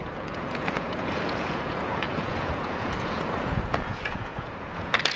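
Inline hockey play: skate wheels rolling on the rink surface over a steady rush of noise, with scattered sharp clacks of sticks and puck, the loudest a quick pair of knocks about five seconds in.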